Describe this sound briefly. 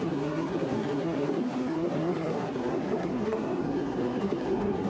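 A field of winged sprint cars racing on a dirt oval, their engines running hard at high revs, the pitch swelling and sagging as the pack goes around the track.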